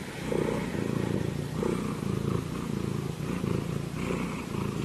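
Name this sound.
cat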